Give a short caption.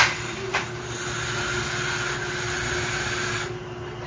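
A comb and fingers working through thick hair.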